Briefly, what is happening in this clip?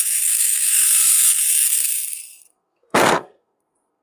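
High-speed air-turbine dental handpiece running with water spray, a steady high-pitched whine and hiss, as its bur cuts through the distal contact of a typodont premolar.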